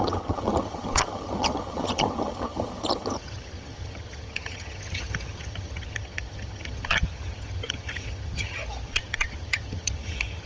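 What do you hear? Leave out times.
Paddling a kayak down a flooded creek: moving water sloshing and splashing around the paddle and hull, over a low wind rumble on the bow-mounted camera's microphone, broken by a few sharp knocks.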